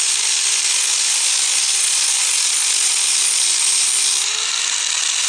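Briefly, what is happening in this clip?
Grinder with a cutting wheel running under load, cutting through steel sheet metal of a car's engine bay.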